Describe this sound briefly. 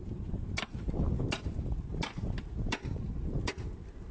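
A metal bar knocking repeatedly on a Nissan Diesel CWB370 dump truck's tailgate latch, a string of sharp metallic knocks.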